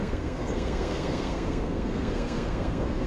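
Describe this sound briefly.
Double-stack container well cars rolling past close by, a steady loud rumble of wheels on rail with rhythmic clicking over the rail joints.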